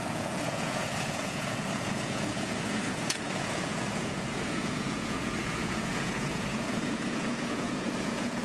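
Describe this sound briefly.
A locomotive-hauled passenger train's coaches passing close at speed, a steady rumble and rattle of wheels on the rails.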